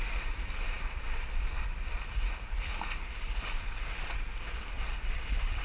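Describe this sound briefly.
Bow wave of a sailboat under way, water rushing and splashing along the hull, with wind buffeting the microphone in a heavy, uneven rumble.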